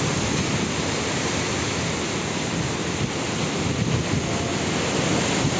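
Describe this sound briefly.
Strong cyclone wind and heavy rain in a steady, continuous rush of noise, with wind buffeting the microphone.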